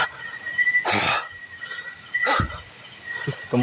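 Night chorus of crickets and other insects: a steady high-pitched buzz with a thinner trill pulsing in and out. Three short scuffs cut across it, the second, about a second in, the loudest.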